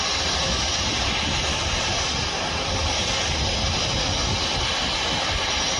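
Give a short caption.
Airbus A320-232 jet airliner's IAE V2500 turbofan engines at takeoff power, a steady jet rumble and hiss.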